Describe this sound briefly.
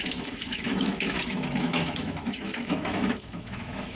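Tap water running into a stainless steel kitchen sink as an apple is rinsed under it, with small splashes and knocks.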